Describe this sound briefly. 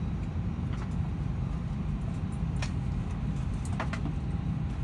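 Airbus A320 cabin noise while taxiing: a steady low rumble of the engines at idle and the rolling aircraft, with a few short sharp clicks.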